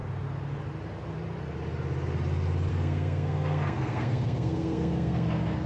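A motor vehicle's engine humming low and steady, growing louder about two seconds in, with a few faint scratches of gloved hands digging in dry soil.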